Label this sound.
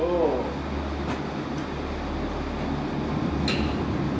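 golf shot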